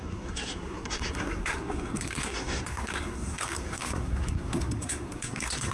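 Footsteps crunching over debris on the floor of a derelict railcar: a string of irregular sharp cracks and crunches.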